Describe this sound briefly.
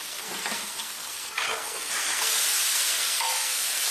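Raw meat chunks sizzling in hot oil among golden-fried onions in a large metal cooking pot.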